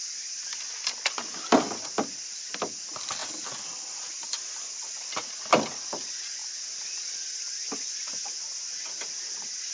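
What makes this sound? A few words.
insects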